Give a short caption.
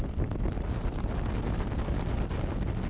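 Rolls-Royce Griffon 58 V12 aero engine running on a trailer-mounted test stand, propeller turning.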